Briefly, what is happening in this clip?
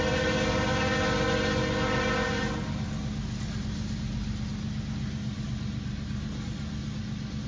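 CSX freight train rolling through a grade crossing behind GE ES44AH diesel locomotives.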